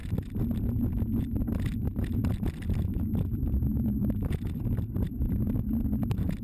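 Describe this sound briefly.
Off-road motorcycle engine running hard on a rough trail, its note rising and falling with the throttle, with frequent knocks and rattles from the bumps.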